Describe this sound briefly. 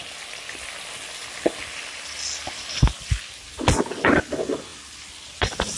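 Sliced onions dropping into hot oil in an iron kadai: a loud burst of sizzling as they hit, settling into a quiet steady sizzle as they fry.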